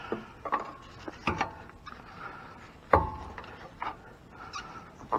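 Scattered metal clinks and knocks, some with a brief ring, as a pry bar and the new shock absorber's lower eye are worked against the steel lower shock mount to line up the bolt, with faint scraping in between. The loudest knocks come about three seconds in and again near the end.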